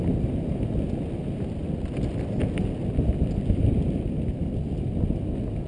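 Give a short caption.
Wind buffeting the microphone of a helmet-mounted camera over the rumble of a Specialized Demo 8.1 downhill mountain bike's tyres on a dirt trail, with sharp clicks and rattles from the bike.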